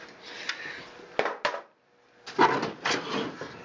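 Hard 3D-printed PLA plastic armor pieces being handled: a few light clicks and knocks, then a louder scraping and rustling of the plastic shells about two and a half seconds in.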